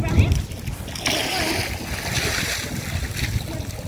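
Outdoor ambience with wind buffeting a phone microphone: an uneven low rumble under a soft hiss.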